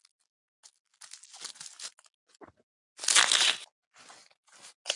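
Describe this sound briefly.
Packing tape and a plastic wrapping bag being cut with scissors and torn open by hand: irregular crinkling and ripping.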